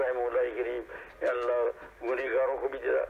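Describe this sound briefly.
A man's voice speaking continuously, leading a supplication in Urdu.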